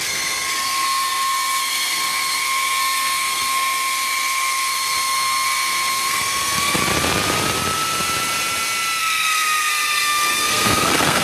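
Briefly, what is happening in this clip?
3D-printed ten-stage axial compressor turbojet model spinning on compressed air from a blow gun: a high whine from the rotor over the hiss of the air jet.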